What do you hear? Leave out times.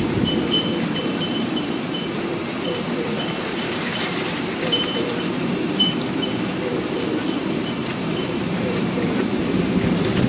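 Steady high-pitched insect chorus with short chirps repeating on and off, over a faint low background rumble.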